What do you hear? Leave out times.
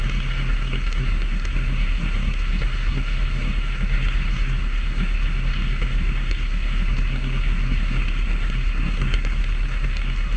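Bell 206A JetRanger in cruise flight, heard from inside the cabin: the steady beat of the two-bladed main rotor mixed with the even whine and rush of the Allison 250 turboshaft engine, unchanging throughout.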